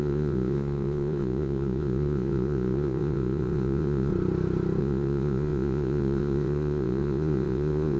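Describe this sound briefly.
Yamaha Vixion's 150 cc single-cylinder four-stroke engine running at a steady cruise, fitted with a non-standard exhaust, its note holding even with no revving.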